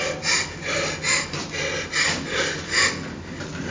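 A person panting in rapid, audible breaths, about two or three a second, in fear, then stopping abruptly.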